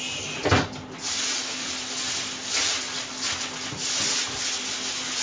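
A single sharp knock about a second in, like a kitchen cupboard door shutting, followed by a steady hissing noise that swells and eases.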